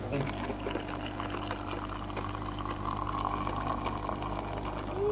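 Azkoyen Vitro S1 coffee vending machine running steadily as it dispenses a stream of coffee into a paper cup: a pump hum with liquid pouring.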